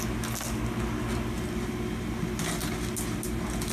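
Knife blade slitting the packing tape on a cardboard box: a few short, faint scratchy scrapes, one near the start and a cluster near the end, over a low steady hum.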